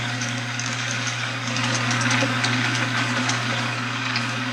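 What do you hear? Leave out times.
Small electric motor and linkage of a mechanical diorama running, a steady hum with irregular clicks and rattles from the moving parts.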